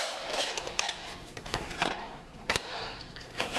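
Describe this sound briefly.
Rubbing, scraping and handling noises from taking apart a Macintosh TV.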